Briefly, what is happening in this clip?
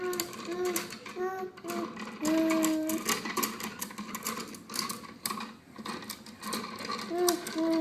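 Wooden abacus beads on a toddler's activity cube clacking as they are slid along their wires, in quick irregular runs of clicks, while a toddler sings short repeated syllables.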